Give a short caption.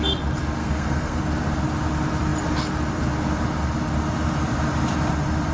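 Komatsu D31P crawler dozer's diesel engine running steadily under load as it works the soil, with occasional clanks from the tracks and blade.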